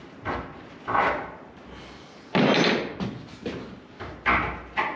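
Irregular wooden knocks and bangs, about seven in all, as a long board is worked into place in a door opening; the loudest comes about halfway through. Each knock rings briefly in the bare plywood-walled room.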